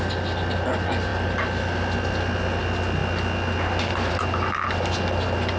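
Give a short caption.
Small plastic items being handled on a table, giving a few light clicks and rustles.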